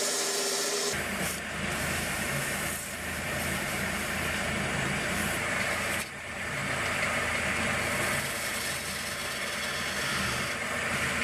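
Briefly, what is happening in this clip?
Wood lathe running while a hand chisel cuts the spinning wooden blank: a steady scraping of steel on wood over the motor's hum.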